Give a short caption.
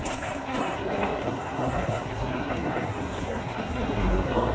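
A truck's engine running steadily beside the bins.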